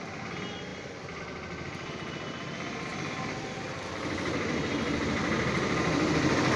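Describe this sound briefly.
A motor vehicle passing close by.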